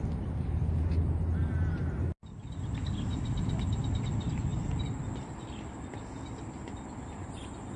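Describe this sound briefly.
Outdoor park ambience: a steady low rumbling noise under a thin, steady high-pitched whine.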